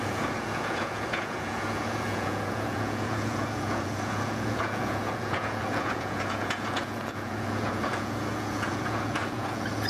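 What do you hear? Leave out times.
Hitachi Zaxis crawler excavator's diesel engine running steadily at working revs, with repeated metallic clanks and knocks from the steel tracks and bucket as it digs and travels.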